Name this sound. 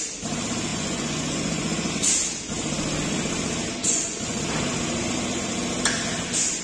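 hydraulic pump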